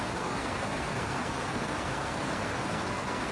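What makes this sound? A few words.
stream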